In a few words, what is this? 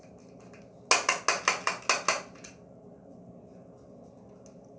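tapping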